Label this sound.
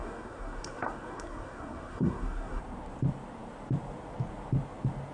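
knocks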